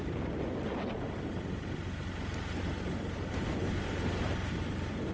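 Handheld gas torch roaring steadily as it heats the asphalt around a manhole frame, with a low hum running under it.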